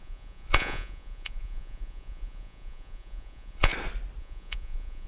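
Rifle shots fired from a barricade, two about three seconds apart with a third at the very end, each a sharp crack with a short echo. A faint distant click follows each shot less than a second later.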